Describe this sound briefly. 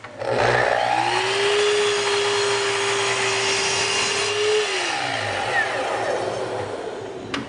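Table saw ripping Baltic birch plywood.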